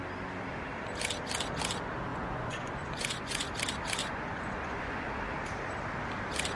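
Steady outdoor background rumble of distant traffic and wind, with short sharp high chirps in three groups: three about a second in, four around the middle, and two near the end.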